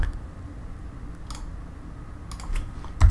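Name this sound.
computer keyboard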